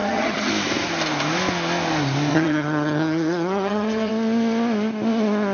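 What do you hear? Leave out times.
Rally car engine revving hard on a gravel stage, its pitch climbing and dropping again and again with the gear changes as the car passes.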